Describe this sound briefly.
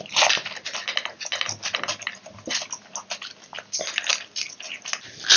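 Close-miked eating sounds: fingers mixing and scooping rice and chickpeas on a plate, with scattered crunches.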